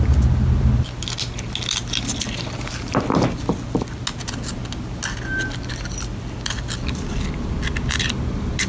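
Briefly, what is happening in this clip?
Small metal parts of a Shimano Calcutta 100XT baitcasting reel handled with tweezers and gloved fingers.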